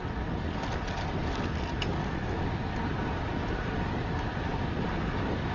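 Steady rush of wind on the microphone mixed with the tyre and road noise of a carbon road bike rolling along at speed on pavement, with a few faint ticks about one to two seconds in.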